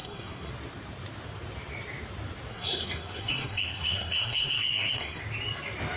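A bird calling: about two and a half seconds in, a run of short, high chirps that come faster and louder for a couple of seconds, then stop. A faint low rumble underlies it.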